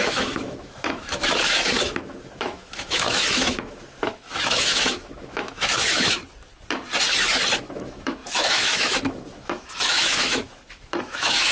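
Metal bench plane cutting white oak in repeated push strokes, about one a second, each a rasping shave with short gaps between. The blade is still skipping over the high points of the rough face, a sign that the surface is not yet down flat to the marking-gauge line.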